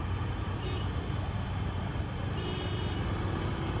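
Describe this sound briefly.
Airbus A330's twin jet engines running at low taxi thrust, a steady low rumble, mixed with motorbikes on the road.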